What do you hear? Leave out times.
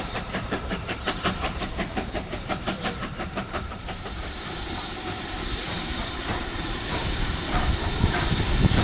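Steam tank locomotive coming into the station with a rake of coaches.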